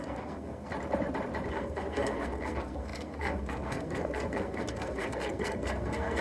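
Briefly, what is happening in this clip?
Rapid, steady mechanical clicking over a low hum, typical of a sailboat winch's pawls as it is cranked to hoist a person up the mast on a halyard.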